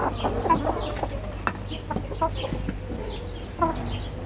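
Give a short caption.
A flock of backyard hens and roosters clucking on and off, in repeated short calls, with a few higher chirps mixed in.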